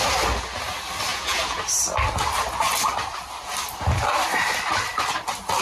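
A large rolled diamond painting canvas and its stiff protective release sheet being unrolled and smoothed by hand: paper-like rustling and crinkling, with a few sharper crackles.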